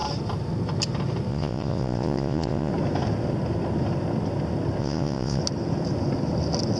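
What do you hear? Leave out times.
Car cabin noise while driving: a steady low rumble of engine and tyres on the road, at an even level.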